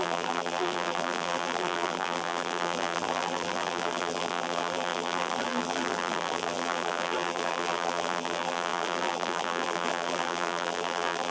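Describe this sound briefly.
Shallow mountain stream rushing steadily over rocks, with faint low lowing of cattle now and then.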